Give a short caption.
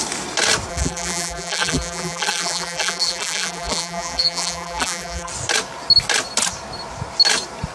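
Camera shutters clicking repeatedly and irregularly, sometimes several in quick succession.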